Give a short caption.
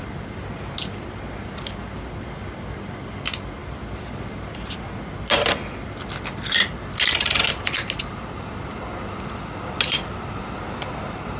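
Small metal parts of an Abu Garcia Ambassadeur 2500C baitcasting reel (gears, washers, side-plate pieces) clinking against each other and into stainless-steel parts cups as they are handled and set down. Scattered sharp clicks and clinks.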